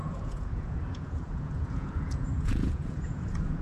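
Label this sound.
songbird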